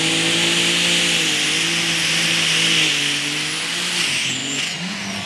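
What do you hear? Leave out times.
Allis-Chalmers D21 light super stock pulling tractor's turbocharged diesel at full throttle under load.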